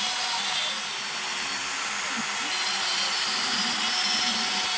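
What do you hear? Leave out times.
A CNC router's AMB spindle runs at speed while a 1/8-inch end mill cuts a pocket into an end-grain hardwood board, 3 mm deep per pass.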